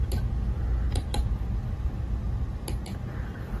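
Five short, sharp clicks at a computer: one single click, then two quick pairs, as a web address is selected and copied.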